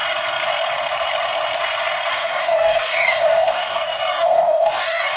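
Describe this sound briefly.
Motors of a radio-controlled Hitachi EX60 model excavator whining steadily as it raises its boom and works its bucket.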